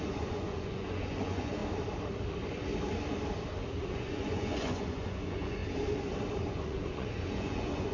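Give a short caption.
Long freight train of covered wagons rolling past close by: a steady loud rumble of steel wheels on rail.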